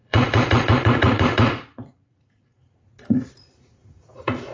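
Hammer tapping a bent steel push rod straight on a granite surface: about nine quick, even taps in under two seconds, then two lighter knocks. The rod was bent when the valve guide pushed out of the head and the valvetrain bound up.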